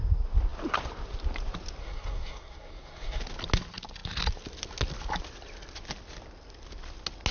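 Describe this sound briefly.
Footsteps crunching through dry stubble and brittle brush, with twigs snapping and crackling.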